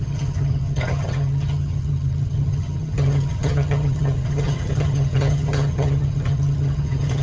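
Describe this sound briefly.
A motor running steadily with a low drone, slowly growing a little louder.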